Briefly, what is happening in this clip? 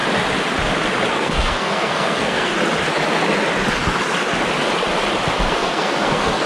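Mountain creek rushing over rocks, a steady hiss of running water.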